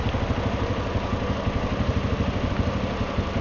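Motorcycle engine idling with a steady, rapid, even pulse.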